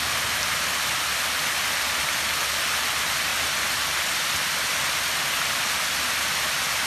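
Small stream rushing down over a sloping rock slab in a shallow cascade: a steady, even rush of running water.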